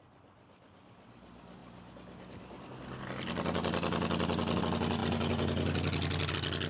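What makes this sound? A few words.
car engine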